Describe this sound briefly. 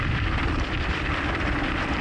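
Wind buffeting the microphone of a camera riding on a bicycle moving fast down a gravel forest track, a loud steady rushing.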